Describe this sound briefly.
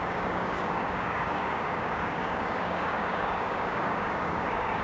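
Canada geese calling during the display right after mating, over a steady background hiss.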